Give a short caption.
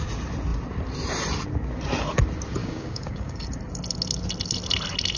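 Small go-kart engine converted to run on hydrogen gas, running loudly with its speed wavering up and down.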